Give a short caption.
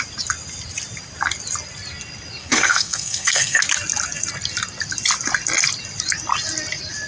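Wet mud and water squelching and splashing in irregular clusters of short smacks as rice seedlings are pushed by hand into a flooded paddy.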